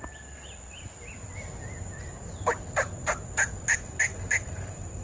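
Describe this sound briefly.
A bird calling.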